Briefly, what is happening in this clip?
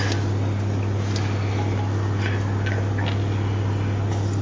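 Silicone spatula scraping melted chocolate out of a stainless steel bowl into a glass bowl of batter, with faint scrapes and a few light clinks against the bowls, over a steady low hum.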